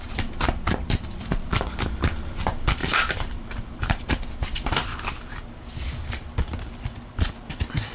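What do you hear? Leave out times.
Tarot cards being shuffled by hand.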